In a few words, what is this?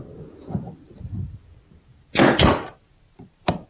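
nail gun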